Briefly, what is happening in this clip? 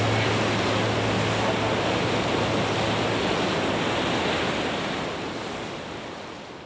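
Steady wash of ocean surf from a relaxation soundtrack.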